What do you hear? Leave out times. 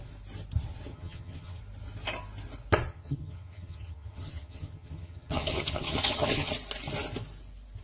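Semolina bread dough being kneaded by hand on a tiled worktop: soft rubbing and pressing with scattered thumps as the dough is pushed down and turned.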